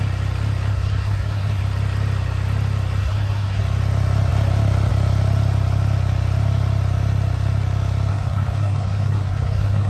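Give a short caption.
Triumph Trident motorcycle's three-cylinder engine idling steadily on its stock exhaust, just after being started.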